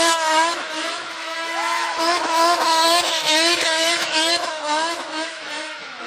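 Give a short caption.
BMW M5 E60's S85 5.0-litre V10 revving hard while the car spins donuts, with the rear tyres squealing in a steady hiss.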